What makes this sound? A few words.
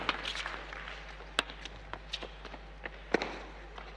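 tennis ball bounce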